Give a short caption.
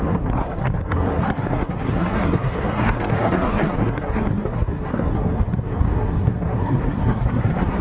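Onboard a moving roller coaster train: a steady rush of wind on the microphone over the low rumble of the wheels on steel track.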